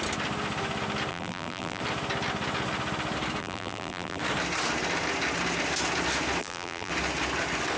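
Small gasoline engine of a portable drum concrete mixer running steadily at a fast, even beat, turning the drum. A few sharp knocks sound over it about four and a half and six and a half seconds in.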